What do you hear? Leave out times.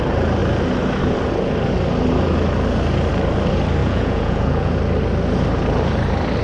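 Mountain rescue helicopter running steadily close by, a loud, continuous rotor noise.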